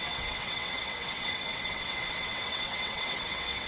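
Ueda Kotsu round-window electric railcar Moha 5251: a steady, even running noise with several high, steady whining tones on top.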